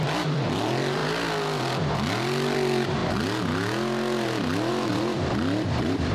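Monster mud truck's engine revving hard, its pitch surging up and falling back over and over in quick succession as the truck jumps and spins its tyres through mud.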